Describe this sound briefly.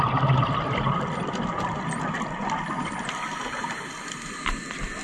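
Scuba diver breathing through a regulator underwater.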